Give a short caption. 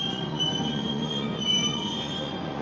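A stainless-steel KAI passenger train rolling slowly along a station platform, with a steady high-pitched squeal from its wheels over a continuous rumble.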